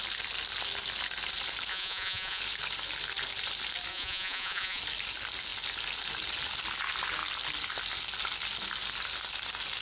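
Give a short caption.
Breaded fish fingers deep-frying in hot oil: a steady sizzle peppered with many small crackling pops.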